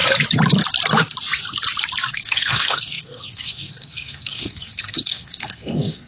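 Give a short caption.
Water dripping and splashing in irregular bursts as a wet gill net is hauled hand over hand out of the river into a wooden boat.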